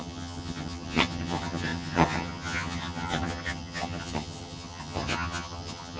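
French bulldog puppies making small dog sounds as they scamper about, with a few short sharp clicks or knocks; the loudest comes about two seconds in.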